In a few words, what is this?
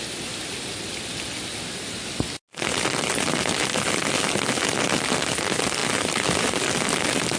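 rain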